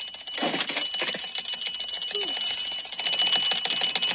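Mechanical bell alarm clock going off, its hammer rattling rapidly against the bell in a continuous high, shrill ring.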